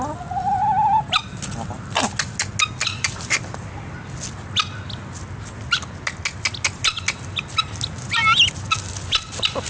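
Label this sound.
guineafowl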